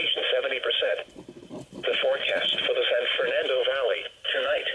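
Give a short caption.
Weather radio broadcast: a voice reading a weather forecast in short phrases with brief pauses, sounding thin and narrow as through a small radio speaker.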